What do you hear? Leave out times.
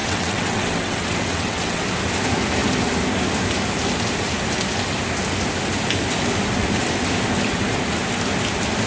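Heavy rain falling steadily, with sharp ticks of single drops landing close now and then.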